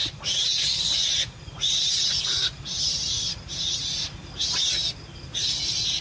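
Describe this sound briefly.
Recorded mongoose lure call.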